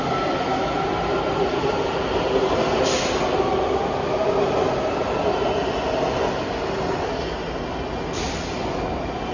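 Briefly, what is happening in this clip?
WMATA Metrorail trains pulling out of an underground station, their traction motors whining in rising tones as they speed up over a steady rumble, with a few sharp wheel clicks over the rails.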